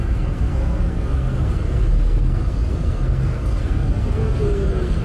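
Busy street ambience: a steady low rumble, with a faint voice of a passer-by about four and a half seconds in.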